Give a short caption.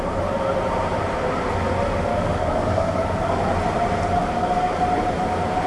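Several distant outdoor warning sirens sounding at once, their tones overlapping and slowly drifting up and down past each other, over a low steady rumble.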